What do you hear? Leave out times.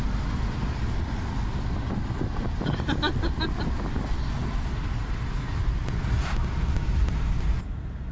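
Steady low road and wind noise inside a car cruising at highway speed.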